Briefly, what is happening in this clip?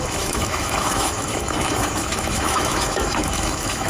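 Chicken feet in thick curry sauce being stirred in a pot with a plastic spoon: wet sloshing of the simmering sauce, with a few light knocks of the spoon against the pot.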